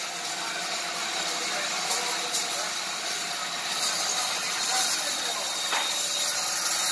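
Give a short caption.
Electric sawmill running and sawing through timber: a steady, even machine noise with no pauses.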